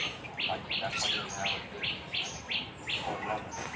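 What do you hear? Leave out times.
Birds calling.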